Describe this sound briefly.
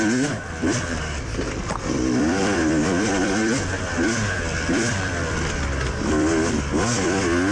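Off-road motorcycle engine being ridden hard, revving up and down over and over.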